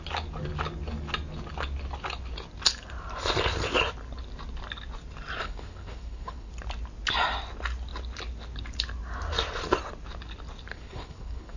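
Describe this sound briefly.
Close-miked chewing of budae jjigae, a big spiced meatball and stew ingredients, full of small wet mouth clicks, with a few louder bites spread through.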